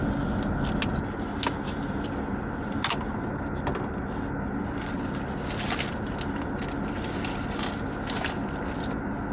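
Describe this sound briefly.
Steady hum inside a parked car, with people eating burgers: chewing, scattered sharp clicks and wrapper rustles.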